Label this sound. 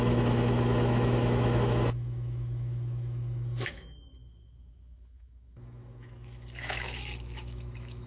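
appliance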